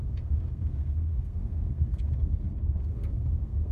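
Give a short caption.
Car driving on a dirt road, heard from inside the cabin: a steady low rumble of tyres and engine with occasional small clicks and rattles.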